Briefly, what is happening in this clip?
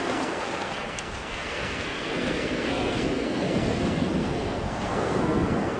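Ocean surf breaking and washing up the sand, swelling and easing wave by wave.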